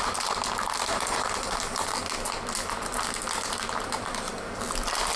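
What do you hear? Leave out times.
Foil HeroClix booster pack crinkling and crackling in the hands as it is pulled and torn open.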